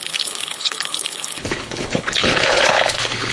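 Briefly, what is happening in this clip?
Close-up eating sounds of crispy fried chicken being bitten, torn apart and chewed: irregular crackling crunches and chewing. The segments are spliced together, so the sound changes abruptly several times.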